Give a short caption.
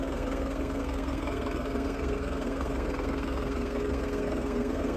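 Diesel farm tractor idling steadily with a low knocking rumble, while potatoes tumble out of the tipping trolley.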